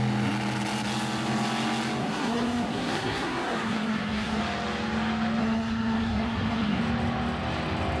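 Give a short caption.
Drag-racing engines rumbling heavily at the starting line.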